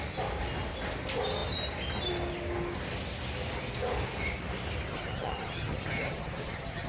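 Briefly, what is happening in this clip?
Outdoor ambience: scattered bird calls and chirps over a steady background hiss, with irregular short taps throughout.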